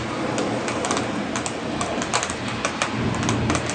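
Irregular sharp ticks, several a second, over a steady background hiss.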